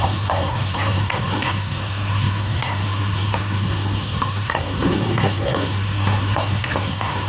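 Wooden spatula stirring and scraping egg, peas, carrots and onion around a wok, giving irregular taps and scrapes over a faint sizzle of frying and a steady low hum.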